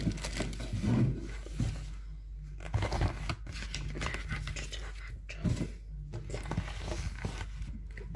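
Paper and plastic rustling and crinkling in irregular handfuls as things are rummaged through, with many small sharp crackles.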